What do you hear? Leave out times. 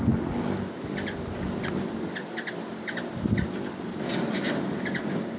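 Insects trilling steadily in long high-pitched runs with brief gaps, over a constant fainter high whine. Loud low whirring bursts come and go as hummingbirds' wings hum close by.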